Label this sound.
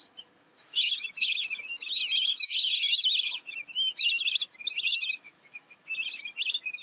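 whistling duck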